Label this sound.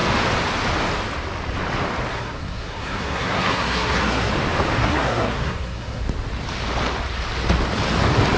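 ocean waves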